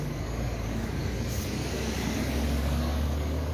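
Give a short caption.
Marcopolo Paradiso G6 double-decker coach's diesel engine drawing near, growing steadily louder.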